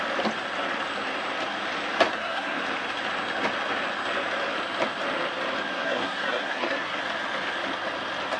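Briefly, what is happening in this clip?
ILIFE A6 robot vacuum running over carpet tiles: a steady whir of its suction fan and brushes, with a few short knocks.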